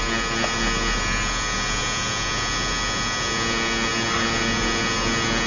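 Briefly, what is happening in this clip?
DragonHawk Mast Archer wireless rotary tattoo pen running with a three-round liner needle while lining on practice skin, a steady electric hum. A lower hum comes and goes in several stretches.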